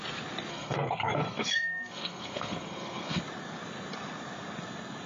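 Art supplies handled on a craft table: a brief clatter of small hard objects about half a second in, ending in a single ringing clink like glass, then faint scattered ticks.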